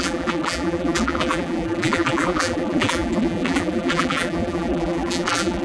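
Keys tapped one by one on a computer keyboard while a password is typed: a run of irregular clicks, with a louder double click near the end. A faint steady hum lies underneath.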